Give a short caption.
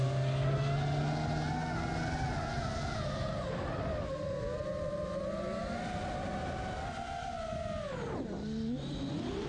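FPV quadcopter (iFlight Nazgul 5) motors and propellers whining, the pitch rising and falling with throttle.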